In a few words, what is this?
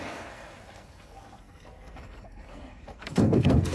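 water splash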